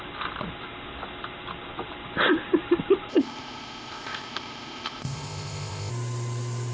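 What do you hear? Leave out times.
Typing on a computer keyboard.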